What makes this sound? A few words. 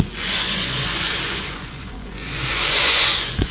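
rushing noise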